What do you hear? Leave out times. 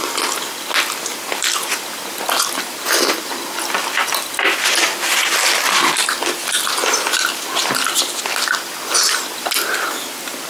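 A person chewing and biting chicken and flatbread close to the microphone.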